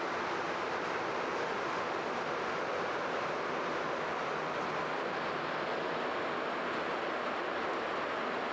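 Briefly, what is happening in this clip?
Interior noise of a rubber-tyred MR-73 Montreal metro car running through the tunnel.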